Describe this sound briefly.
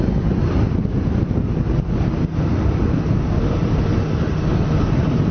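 Suzuki GSX-S1000's inline-four engine running under way with wind noise.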